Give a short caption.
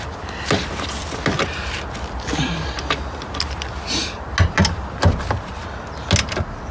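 Socket wrench with a 14 mm socket tightening a seat-mounting bolt: irregularly spaced sharp metallic clicks and clinks of the tool working the bolt.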